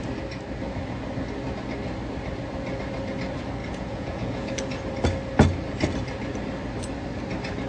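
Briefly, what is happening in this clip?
Small belt-driven lathe running steadily with a constant hum. A few sharp knocks break through.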